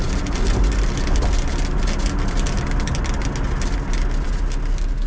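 Road and wind noise inside a moving Jeep, a steady low rumble with a dense, irregular crackle of clicks and buffeting from the wind.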